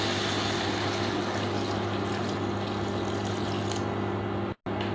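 Water poured from a jug into a pot of tomato curry, a steady pouring rush that fades out about four seconds in, over the constant low electrical hum of an induction cooktop. The sound cuts out completely for an instant near the end.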